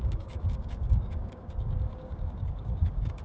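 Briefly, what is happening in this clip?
Folding camp knife blade shaving a wooden stick in a run of short scraping strokes, each cut with a soft thud and a dry click or crackle of wood.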